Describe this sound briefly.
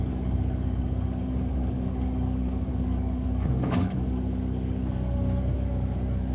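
Caterpillar 246D3 skid steer's diesel engine running steadily as the machine drives and works its bucket, with a higher whine that rises and falls in pitch.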